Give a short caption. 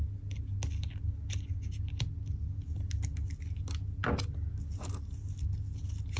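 Small metallic clicks and scrapes as a case-back wrench works the steel case back of a vintage Certina DS-2 loose.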